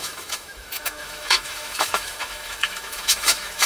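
Scattered light clicks and taps of small handled parts, a wooden block and a Perspex piece being fitted together for superglueing, with the sharpest click about one and a half seconds in.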